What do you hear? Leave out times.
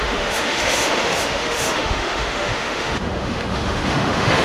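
Sea waves washing against shoreline rocks, with wind on the microphone.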